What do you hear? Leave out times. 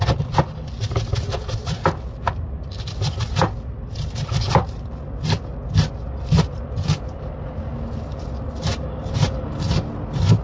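Kitchen knife chopping cabbage on a plastic cutting board.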